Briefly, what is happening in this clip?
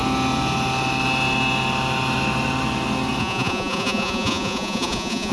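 Doosan DNM 500 vertical machining center running under power, its table traversing.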